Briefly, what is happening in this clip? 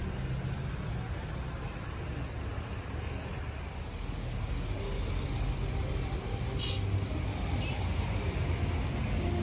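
A motor vehicle engine running steadily, a low rumble.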